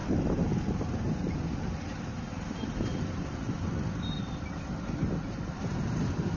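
Motorcycle running at low speed, with wind rumbling on the microphone.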